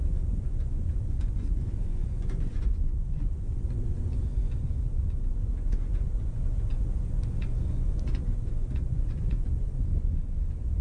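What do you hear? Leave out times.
Steady low rumble of a truck's diesel engine idling close by, with a few small clicks and rattles of wire connectors being handled.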